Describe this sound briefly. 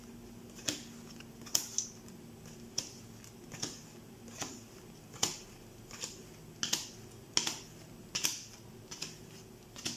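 Neapolitan playing cards dealt one at a time from the deck and laid down on a cloth-covered table, each card making a light snap.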